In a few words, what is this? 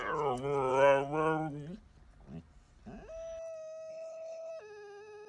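dog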